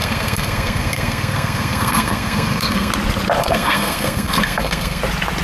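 Rustling of leaves and small crackles and clicks as food is pushed into and stirred in a steaming clay pot over a wood fire, over a low steady rumble, with a few louder rustles around the middle.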